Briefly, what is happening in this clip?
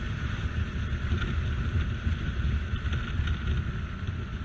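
CSC RX4 motorcycle cruising at a steady road speed, its engine running with an even hum, under heavy wind buffeting on the microphone.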